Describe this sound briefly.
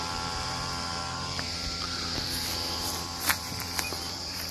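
Insects chirring in a steady high-pitched drone.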